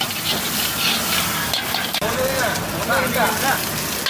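Food sizzling steadily in a large wok while a long-handled metal ladle stirs and tosses it, with a few sharp clanks of the ladle against the wok, about four in all.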